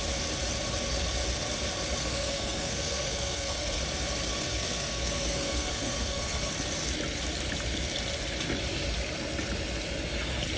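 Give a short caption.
Tap water running steadily into a stainless steel sink during handwashing.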